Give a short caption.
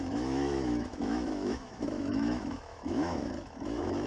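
300 cc dirt bike engine running at low revs, heard from the rider's helmet. Its pitch rises and falls repeatedly as the throttle is opened and closed.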